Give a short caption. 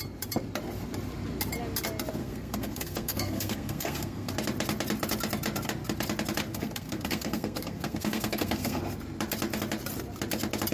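Metal spatulas rapidly chopping and scraping on the steel freezing plate of a rolled ice cream machine as the chocolate ice cream base is worked and sets: a continuous clatter of quick taps.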